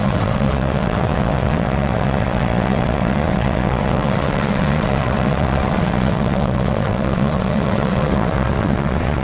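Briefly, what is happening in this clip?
Airwolf powered parachute's engine and propeller running steadily in flight, mixed with wind rushing past the cart.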